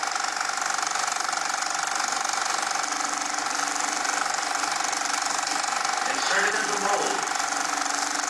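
Steady mechanical hum with hiss, holding several fixed tones; a lower tone joins about two and a half seconds in, and a brief voice-like sound comes about six and a half seconds in.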